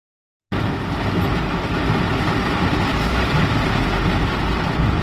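Heavy rain beating on a car's roof and windshield, heard from inside the cabin over the steady noise of the engine and tyres on a flooded road. The noise starts suddenly about half a second in and then holds steady.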